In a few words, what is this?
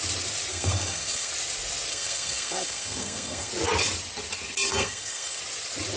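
steel utensils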